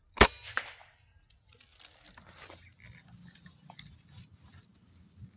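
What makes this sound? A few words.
air rifle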